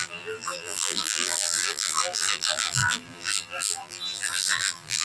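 A person eating close to the microphone: wet chewing and lip-smacking mouth sounds, a quick irregular run of soft clicks.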